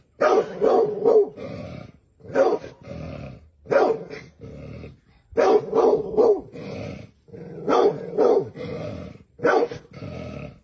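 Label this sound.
dog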